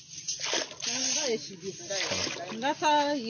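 Voices talking, with light splashing and sloshing of muddy water scooped from a hole in the sand with a metal bowl and poured into a plastic basin.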